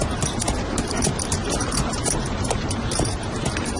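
Horses' hooves clip-clopping on hard ground, a faint, irregular run of clops several times a second.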